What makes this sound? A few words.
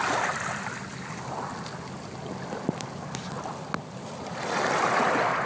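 waves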